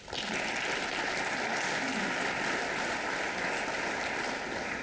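Audience applauding at the close of a keynote speech, starting about a third of a second in and tapering off near the end.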